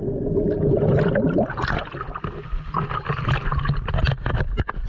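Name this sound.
water splash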